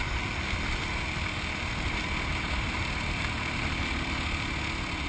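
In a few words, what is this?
motorcycle engine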